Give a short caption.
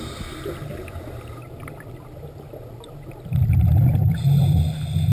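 Scuba diver breathing through a regulator, heard underwater.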